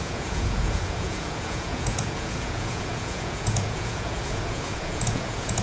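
A few faint computer mouse clicks, some in pairs, against near-silent room tone.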